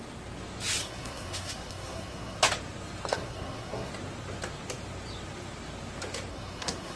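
Scattered light clicks and taps of wires and terminal connectors being handled at a small refrigerator compressor, with a close pair of louder clicks near the end, over a steady low hum.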